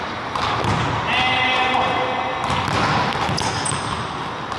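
Basketball dribbled on a hardwood gym floor, irregular bounces echoing in the large hall, with a held high-pitched squeak for about a second in the middle.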